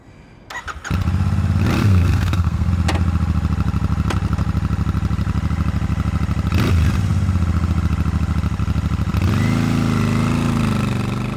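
Royal Enfield Shotgun 650's 648cc air-cooled parallel twin being started: it catches about half a second in and idles evenly, with two quick throttle blips. Its note changes near the end and then fades away.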